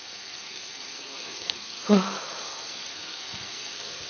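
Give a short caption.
Steady rushing hiss of a waterfall's falling water.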